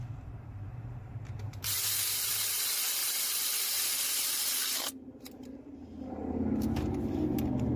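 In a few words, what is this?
cordless ratchet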